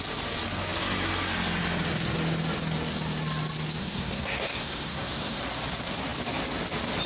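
Whole climbing perch (betok) frying in oil on a non-stick pan, sizzling steadily, with a couple of light clicks about four and a half seconds in.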